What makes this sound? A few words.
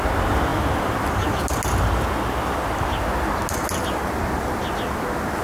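clicks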